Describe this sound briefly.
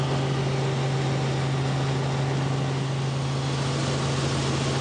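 Helicopter in flight heard from inside the cabin: a steady, loud engine and rotor drone with a strong low hum.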